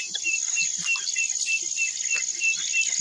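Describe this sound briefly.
Savanna ambience.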